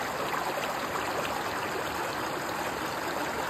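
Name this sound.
stream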